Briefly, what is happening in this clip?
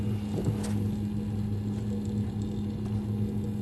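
Steady low buzz of a small battery-powered ladybug robot toy's motor running.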